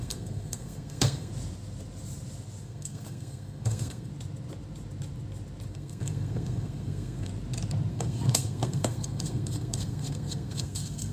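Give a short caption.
Sharp, scattered clicks and snaps of an HP ProBook 450 G6 laptop's bottom cover being handled and pried open with a plastic pry tool.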